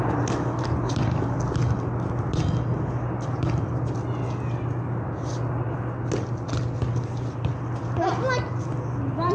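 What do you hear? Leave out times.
A volleyball being passed back and forth.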